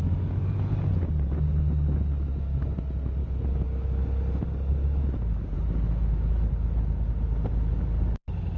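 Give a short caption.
Yamaha FZ-07's parallel-twin engine under way, pulling up in pitch through several accelerations, over heavy low wind rumble on the microphone.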